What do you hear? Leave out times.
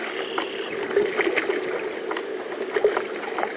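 Water splashing and sloshing beside a small boat as a hooked channel catfish thrashes at the surface, over a steady wash of water, with scattered small knocks and clicks.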